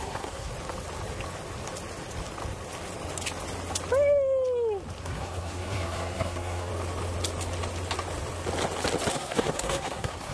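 Gravel bike riding along a dry dirt and gravel trail: a steady rush of tyre and wind noise. About three and a half seconds in, one drawn-out note rises slightly and then falls over about a second.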